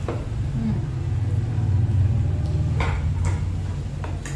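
A low rumble that swells to its loudest about two seconds in and then eases off, with a few sharp clicks of metal forks against a glass baking dish and a ceramic bowl, the loudest pair about three seconds in.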